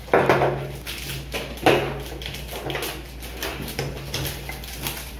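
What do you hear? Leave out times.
Clear plastic shrink wrap crinkling in several bursts as it is pulled off a wooden box, with a few sharp clacks of wooden toy blocks.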